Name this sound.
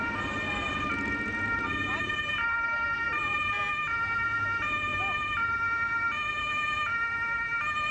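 siren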